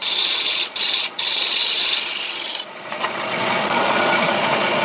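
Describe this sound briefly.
Wood lathe turning: a long hand-held tool cutting into a large spinning wooden blank, a rasping hiss of shavings coming off.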